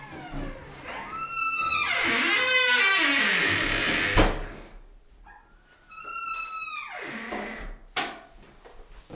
Fundação Serralves, Museu, Porto, Portugal - Architectural art installation
Moving through an art installation erected from many old doors by Polish artist Monika Sosnowska (* 1976)
Área Metropolitana do Porto, Norte, Portugal, 24 March 2015